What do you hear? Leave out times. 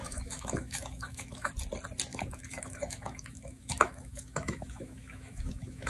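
Cane Corso eating wet food from a stainless steel bowl.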